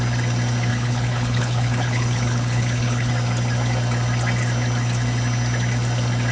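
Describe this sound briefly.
Saltwater aquarium sump and refugium water flow: a steady trickling, splashing pour of water over a constant low hum from the pump.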